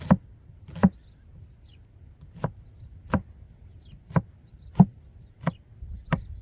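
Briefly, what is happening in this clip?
Chef's knife slicing a red onion on a thick wooden log-round cutting board.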